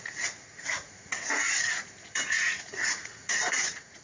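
Steel spatula scraping and clinking against a metal kadai in irregular strokes as thick masala paste for chole is stirred.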